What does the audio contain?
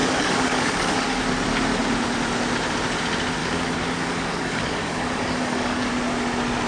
Sound effects > Vehicles
Light farming truck passing on dirt road
road, car, dirt, driving, vehicle, truck, passing